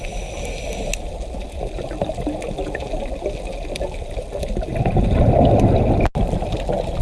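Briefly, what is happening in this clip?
Muffled underwater noise of a scuba diver's breathing.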